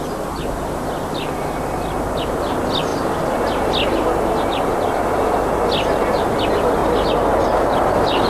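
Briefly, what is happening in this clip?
Small birds chirping in many short, irregular high notes over a steady hiss with a low hum.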